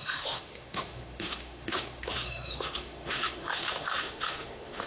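Fork stirring wet oat batter in a bowl, its tines clicking and scraping irregularly against the bowl.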